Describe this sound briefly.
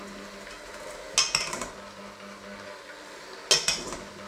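Electric hand mixer running steadily with its beaters in a stainless steel bowl.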